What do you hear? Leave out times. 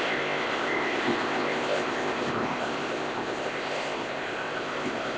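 CN 107 double-stack intermodal train's container well cars rolling past at speed: a steady rumble and rattle of wheels on rail, with a thin high wheel squeal at times.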